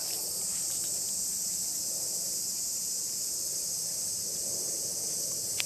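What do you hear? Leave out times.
Steady high-pitched chirring of an insect chorus from the trees around the pond, unbroken throughout.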